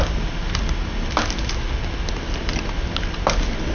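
A few faint, scattered clicks of a computer mouse against quiet room tone, the clearest about one and a half seconds in.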